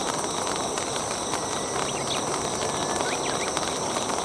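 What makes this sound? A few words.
bird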